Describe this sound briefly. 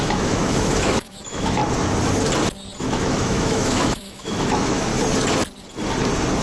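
JBZ-A12 automatic paper cup forming machine running.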